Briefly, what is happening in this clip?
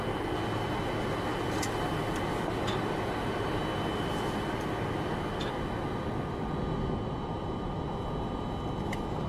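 Steady hum and hiss on a Boeing 747-400 flight deck with the engines running at idle after start, carrying a thin steady high whine. A few faint clicks, like switches being set, come and go.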